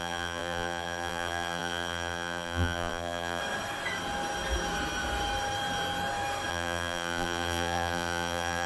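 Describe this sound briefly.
Upright vacuum cleaner running over carpet: a steady high motor whine over a rushing air hiss, wavering slightly as it is pushed back and forth.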